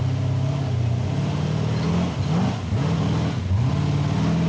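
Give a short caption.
Big-block V8 of a custom rock-crawling truck on Rockwell axles revving hard and repeatedly under load as it climbs.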